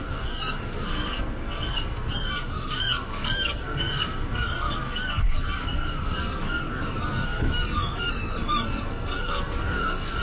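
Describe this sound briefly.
A large flock of birds calling continuously, many short arching honk-like calls overlapping, over a steady low rumble of wind on the microphone.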